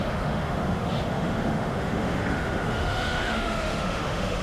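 FPV quadcopter motors and propellers whining over a steady hiss, the pitch wavering up and down as the throttle changes.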